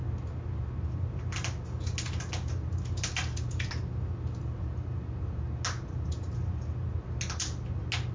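African grey parrot making sharp clicks in scattered clusters, starting about one and a half seconds in, with a lull in the middle before a few more near the end. A low steady hum runs underneath.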